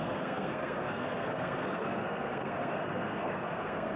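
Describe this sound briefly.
Steady wash of river water and small waves, an even grainy rush with no clear engine note.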